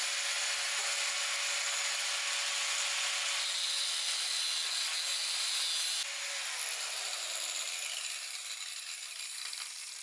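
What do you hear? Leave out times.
Corded angle grinder with a cut-off disc cutting through a steel tie rod, throwing sparks.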